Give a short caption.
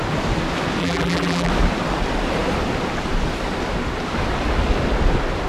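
Sea swell surging and breaking against the rocks in a steady wash of surf, with gusts of wind rumbling on the microphone now and then.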